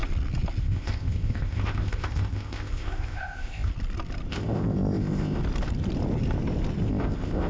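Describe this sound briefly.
Mountain bike descending a dirt trail at speed: steady rumble of wind on the microphone and tyres on dirt, with frequent knocks and rattles from the bike over the rough ground.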